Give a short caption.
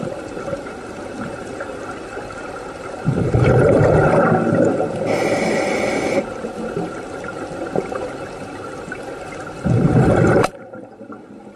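Scuba regulator breathing underwater.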